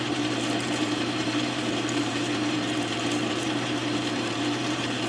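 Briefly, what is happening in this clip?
South Bend 13-inch lathe running steadily while a twist drill in the tailstock chuck is fed into the metal part turning in the four-jaw chuck, drilling it out.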